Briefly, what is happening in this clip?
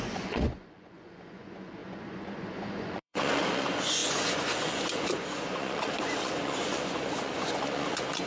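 Toyota Corolla's engine and road noise heard from inside the cabin while driving, the engine note rising and falling as the car accelerates and eases off, with scattered small clicks and knocks.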